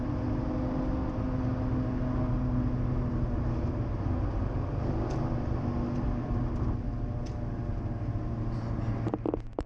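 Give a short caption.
BMW E39 540i's 4.4-litre V8 with an aftermarket Reuter Motorsport exhaust, heard from inside the cabin while driving under load. The engine note climbs and eases slowly in pitch.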